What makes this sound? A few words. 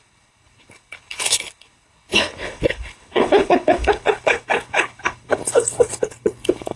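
laughter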